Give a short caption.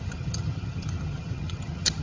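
Small metal clicks and taps of hand tools and parts on an FX Wildcat MK3 air rifle's action while it is being taken apart, over a steady low hum.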